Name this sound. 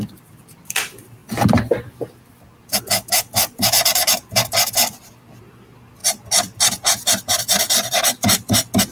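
marker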